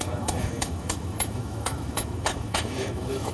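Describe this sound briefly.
Farrier's hammer tapping a horseshoe nail into the hoof wall.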